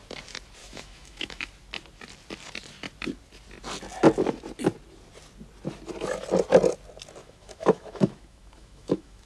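Footsteps and wooden knocks as a heavy wooden chest is carried in and set down on the floor. There are two louder, rougher stretches about halfway through, then a few single knocks.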